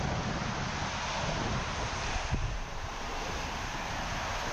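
Raft rushing down an enclosed tube water slide: a loud, steady rush of water and air with a low rumble, and one brief knock about halfway through.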